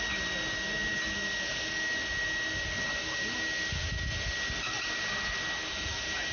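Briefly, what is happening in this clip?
Electric blower running steadily with a thin high whine and a lower hum, the kind that inflates and keeps up the pressure in a pneumatic field tent.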